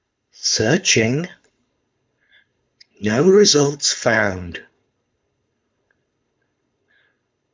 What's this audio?
Speech > Solo speech
I asked a robot "what are the most common phrases you use in your day to day life?" and have repeated them here verbatim for you to use in your projects! A second time! The bulk of the file is an unprocessed recording of a voice session. It ends with a processed example of what you might do with the voice recording, using audio processing. Transcript: Searching. No results found. (Count from 1-20, then in tens to 100. Thousand. Million. Billion. Trillion. And.] Results found. I am programmed to speak to you in a lovely British accent to keep you calm. There is currently an emergency situation unfolding. The engines are failing, and you are all going to die in a blazing fireball. Please remain calm. Engine failure. Loading. Error. Circuit failure. Junction. Tube. The relevant local authorities have been alerted. At the tone, the time will be... Half. Quarter. Past. To. Drive plate. Anomaly. Alien life form detected. Quarantine protocols engaged. Bacterial infection detected.